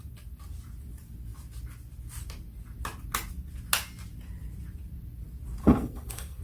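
Paper strips being handled, with three sharp clicks near the middle from a desk stapler being squeezed shut on the paper, and a couple of duller knocks later.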